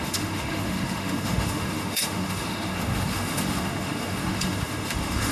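A single sharp clink of tableware about two seconds in, over a steady low hum.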